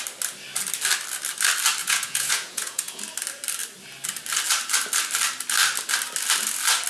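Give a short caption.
3x3 Rubik's cube layers being turned rapidly by hand during a solve: a quick, irregular run of small plastic clicks and clacks.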